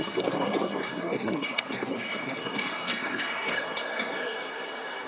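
Freight cars rolling past at a level crossing, their wheels clattering over the rails, loudest in the first couple of seconds and easing off. A crossing warning bell rings steadily over it, with one sharp click about two seconds in.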